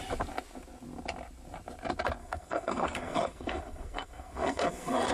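Scattered clicks and scraping of small parts and tools being handled while the dome-light fitting is screwed back into the headliner, busiest in the second half.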